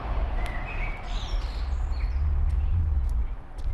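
Outdoor ambience: birds chirping a few times, over a loud, uneven low rumble.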